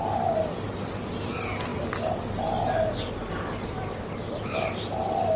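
A dove cooing: a short low note followed by a longer one, repeated three times about two and a half seconds apart. Small birds chirp higher in the background.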